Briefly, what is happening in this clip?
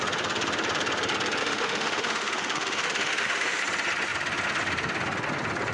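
Massey Ferguson 640 tractor diesel engine running steadily under load while it drives a wheat thresher, a loud continuous mechanical din.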